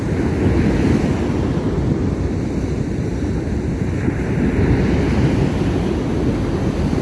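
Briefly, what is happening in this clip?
Ocean surf breaking on a beach, waves rolling in and washing up the shore.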